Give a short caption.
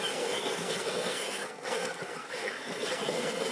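Traction Hobby Cragsman Pro 1/8-scale RC crawler's electric motor and gear drivetrain whining under load as it climbs wet rock.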